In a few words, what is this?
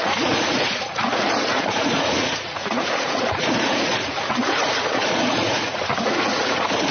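bailing water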